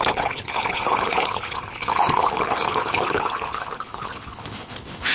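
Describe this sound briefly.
Water poured from a soft bottle into a stove pot.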